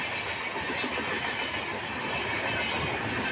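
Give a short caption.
Express train passing at speed behind a WAP-7 electric locomotive.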